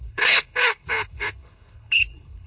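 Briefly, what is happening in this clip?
Reyoka duck calls blown by mouth. First come quick runs of short, harsh quack-like notes.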